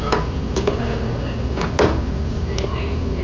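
A few scattered light clicks of white-gold rings being handled on a glass display counter, the loudest a little past one and a half seconds in, over a low steady room hum.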